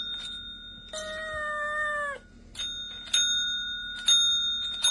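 A kitten rings a desk service bell with its paw, the ring lingering between presses. In the middle it gives one long meow of about a second, then presses the bell four more times.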